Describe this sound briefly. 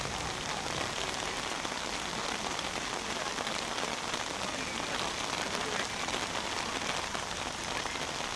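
Steady rain falling on the umbrellas of a waiting crowd.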